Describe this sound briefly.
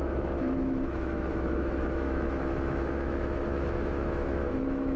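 Kawasaki Ninja 400's parallel-twin engine running at a steady cruise while ridden, with wind rumbling on the helmet microphone.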